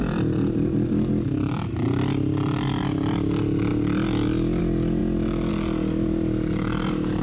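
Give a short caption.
Quad bike engine running hard under riding, its pitch rising and falling as the throttle is opened and closed.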